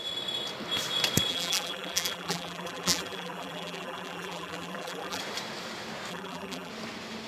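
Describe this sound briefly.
Scattered clicks and knocks from a chrome steel-pipe salon chair frame being handled and fitted.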